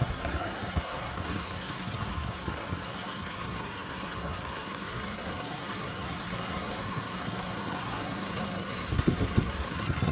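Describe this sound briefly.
Case IH tractor's diesel engine running as the tractor drives, fainter as it moves away and louder as it comes back toward the listener, with a faint steady whine over the engine.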